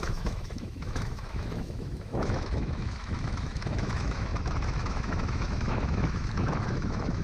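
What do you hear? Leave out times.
Mountain bike descending a rough downhill trail: wind buffets the microphone while tyres roll over dirt and rock, with frequent short knocks and rattles from the bike.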